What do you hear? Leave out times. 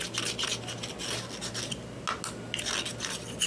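Pressed gold eyeshadow being scraped and crumbled out of its compact pan with a small tool: bursts of dry scratching strokes, with a few sharp clicks.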